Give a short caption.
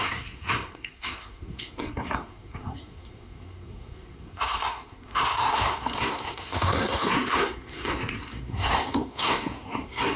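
Crunching and chewing of an ice pop of frozen cider, still at a sherbet-like icy stage, in irregular crackly bites.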